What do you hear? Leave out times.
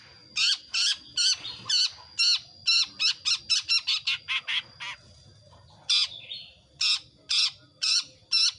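Young long-tailed shrike (cendet), about five months old, giving fast runs of short, harsh chattering notes (ngriwik) in its natural, untutored voice while it is still learning to sing.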